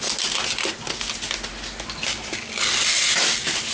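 Small plastic zip bag of diamond painting drills crinkling and clicking as it is handled and opened, then about three seconds in a brief rush of the drills pouring into a plastic tray.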